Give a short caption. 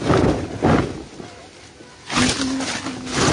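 Peeled bamboo shoots being picked up by hand and packed into woven plastic sacks: irregular clunks of the shoots knocking against one another, mixed with rustling of the sack, in uneven bursts with short pauses.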